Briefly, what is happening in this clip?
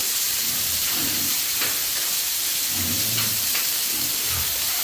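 Domestic pigs grunting in short, low, irregular bursts over a steady hiss.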